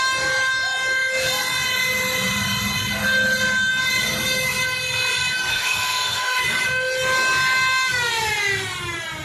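Crane under load while lifting: a steady high whine that glides down in pitch and fades about eight and a half seconds in.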